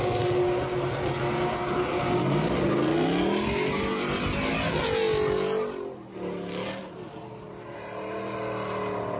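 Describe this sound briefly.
A pickup truck engine is held at high revs during a burnout, tires spinning in thick smoke.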